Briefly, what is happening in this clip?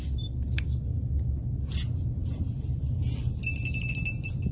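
Low rumble of wind on the microphone.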